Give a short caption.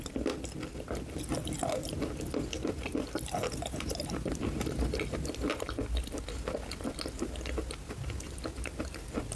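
Wet clay paste being eaten and stirred with a spoon in a glass bowl, close to the microphone: a steady run of irregular wet clicks and smacks from the mouth and the spoon working through the paste.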